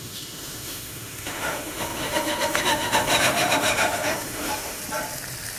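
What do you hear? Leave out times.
Sausages sizzling on a barbecue's hot ridged grill plate as they are turned with metal tongs.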